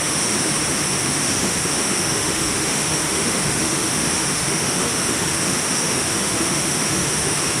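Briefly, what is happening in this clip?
Jungle ambience recording: a steady chorus of insects chirring in high, unbroken tones over the even rush of small rapids.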